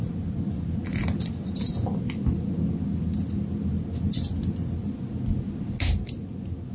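Small flush cutters snipping sections off a 3D-printed silk PLA spring: a few short, sharp clicks, the loudest about five and a half seconds in, with faint handling of the plastic between them.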